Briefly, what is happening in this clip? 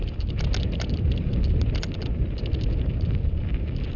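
Mountain bike rolling along a dirt single-track trail: a steady crunch of the tyres on the ground, with many clicks and rattles from the bike over the bumps.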